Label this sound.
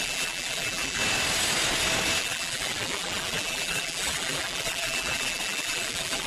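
angle grinder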